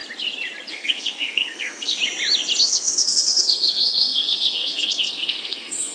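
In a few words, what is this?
bird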